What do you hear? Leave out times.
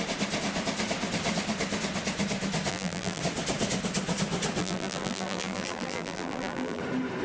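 Steam locomotive approaching and growing steadily louder.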